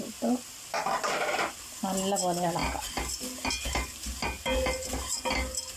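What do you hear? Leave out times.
Black spatula stirring and scraping crisp fried onions through a thick masala in a nonstick pan.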